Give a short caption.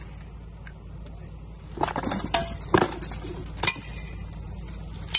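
Rebated steel swords clashing against shields and steel plate armour during sword-and-shield sparring.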